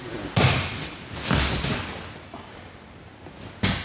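Bodies hitting a grappling mat as a butterfly sweep lands: a sharp thump about half a second in, which is the loudest, then a duller thud around a second and a half, and another sharp thump near the end.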